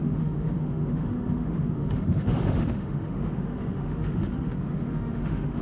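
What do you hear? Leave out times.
Car driving along a road: a steady low drone of engine and tyre noise, with a few short knocks or rattles from bumps.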